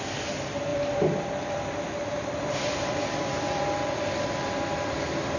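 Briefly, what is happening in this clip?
Steel-bodied hydro extractor (centrifugal spin dryer) spinning a load of washed laundry, a steady motor whine over a rushing noise.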